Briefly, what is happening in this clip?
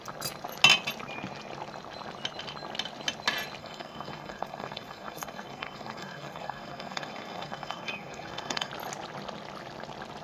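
Chicken curry bubbling in a metal pot on the stove, with a few sharp clinks of a steel spatula against the pot as it is stirred.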